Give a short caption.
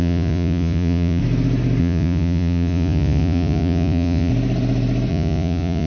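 2022 Yamaha R1's crossplane inline-four idling steadily through an M4 exhaust mid-pipe and the stock muffler, with the catalytic converter box removed.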